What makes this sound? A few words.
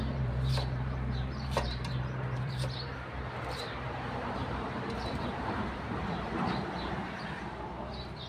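birds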